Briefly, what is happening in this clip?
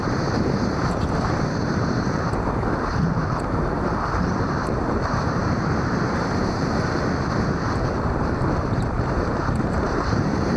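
Steady wind rush over the onboard camera of a Bixler 2 RC glider in flight.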